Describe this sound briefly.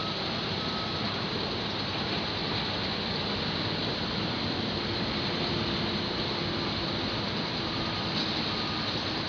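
Cat 320DL hydraulic excavator working: a steady din of its diesel engine and hydraulics, with faint short high beeps coming and going.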